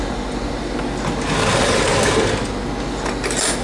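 Kitchen tap water running into a stainless sink for a second or two, then a short sharp click near the end.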